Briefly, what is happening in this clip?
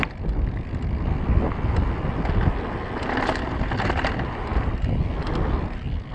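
Wind buffeting an action-camera microphone as a mountain bike rides a dirt pump track, with the tyres rolling over packed dirt and gravel.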